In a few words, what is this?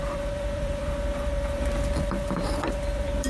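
clinking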